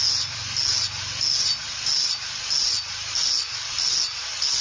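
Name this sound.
blade abrading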